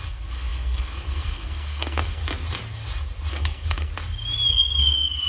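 Fireworks tower (castillo) burning: a run of crackling and popping sparks over a steady low rumble. About four seconds in, a high firework whistle starts and slowly falls in pitch.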